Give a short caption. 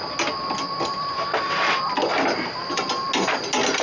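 Steel jaws, springs and chain of a 330 Conibear body-grip trap clinking and knocking as the trap is worked in a bench vise: irregular metal clicks and rattles.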